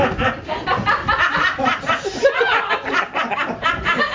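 People chuckling and laughing amid overlapping talk.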